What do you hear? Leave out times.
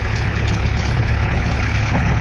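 Rastrojero light truck's diesel engine running loudly while driving, heard from inside the cab with a deep low rumble.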